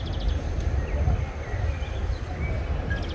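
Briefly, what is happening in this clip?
Outdoor marina ambience: a steady low rumble, with several short bursts of rapid high ticking and a few brief chirps, which may be small birds.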